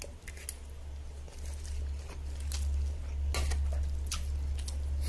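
Close-up chewing and wet mouth sounds of a mouthful of rice and catfish, with scattered small clicks and one sharper click about three and a half seconds in. A short hiss comes near the end, over a steady low hum.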